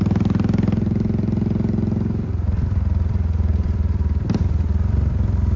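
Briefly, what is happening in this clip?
Royal Enfield Classic 500's single-cylinder engine and exhaust heard from the rider's seat while under way.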